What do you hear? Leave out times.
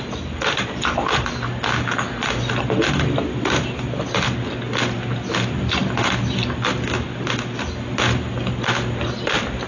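Close-miked crunching of uncooked white rice grains being chewed.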